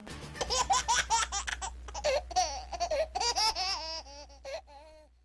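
High-pitched laughter in a rapid string of 'ha' bursts, starting about half a second in and tailing off near the end.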